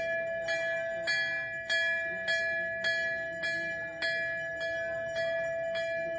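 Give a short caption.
Large hanging brass temple bell rung by hand.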